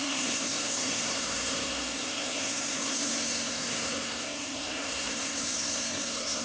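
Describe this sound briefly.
Honda backpack brush cutter fitted with a rice-harvesting blade, its engine running at high speed.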